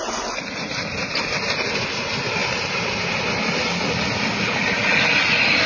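Engine of a homemade 18-wheeled ATV running steadily as the machine is driven, with a higher whine that grows stronger over the last few seconds. The sound drops off suddenly near the end.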